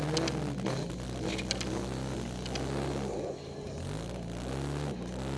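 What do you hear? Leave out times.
Demolition derby car's engine heard from inside its cabin, revving up and dropping back again and again as the car drives forward and reverses.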